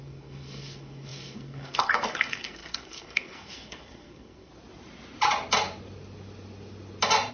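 Water splashing and dripping as a potter's sponge is wetted and squeezed beside the wheel, in a cluster about one and a half seconds in and then three short bursts. Under it runs the low hum of the electric potter's wheel, which changes pitch partway through.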